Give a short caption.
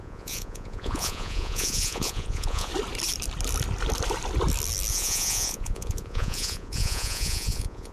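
Spinning reel being cranked to retrieve line with a trout on, the reel's gears whirring and clicking in irregular spells, over a low rumble of wind on the microphone.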